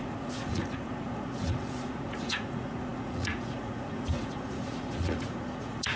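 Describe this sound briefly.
Kitchen knife cutting raw chicken on a plastic cutting board.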